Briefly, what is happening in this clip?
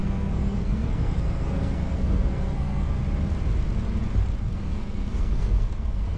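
A large engine running with a steady low rumble.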